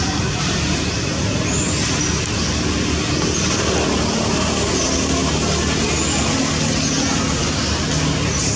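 Outdoor background noise: a steady low rumble and hiss, with faint short high chirps about once a second.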